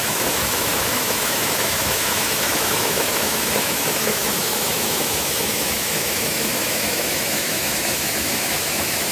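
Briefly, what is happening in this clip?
Waterfall pouring onto rocks: a steady, unbroken rushing of falling water.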